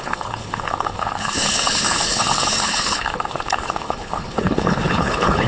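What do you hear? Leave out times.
Scuba breathing heard underwater through a regulator.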